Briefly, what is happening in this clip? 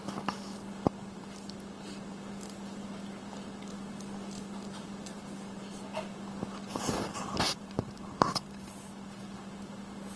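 A steady low hum.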